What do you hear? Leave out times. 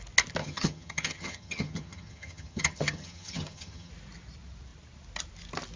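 A knife blade shaving and carving a bar of soap: irregular crisp crackles and scrapes as flakes and curls break off.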